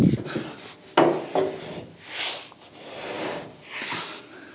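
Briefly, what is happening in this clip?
Heavy timber beam scraping and grinding against the wooden beams beneath it as it is shoved along by hand in a series of pushes.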